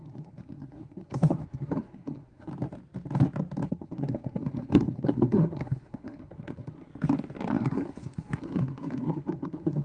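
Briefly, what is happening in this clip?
Hands crinkling and peeling the plastic shrink wrap off a sealed vinyl LP box set, with the light knocks and scrapes of the box being handled.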